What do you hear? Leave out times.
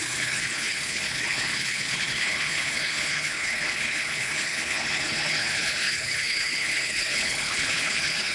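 Quad bike engine running steadily under way across sand, heard from on board with a constant rushing noise over it.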